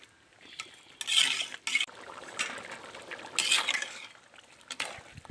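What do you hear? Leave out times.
Metal ladle scraping and stirring thick rice in a large aluminium pot, in irregular strokes.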